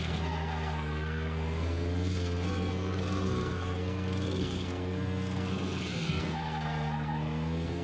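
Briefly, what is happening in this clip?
Ventrac compact tractor running hard, driving the KC220 stump grinder's cutter wheel into a stump.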